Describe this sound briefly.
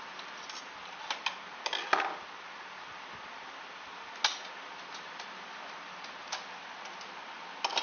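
Scattered sharp clicks and knocks of hard plastic parts in a disassembled Epson L-series inkjet printer's carriage mechanism being handled and worked with a screwdriver.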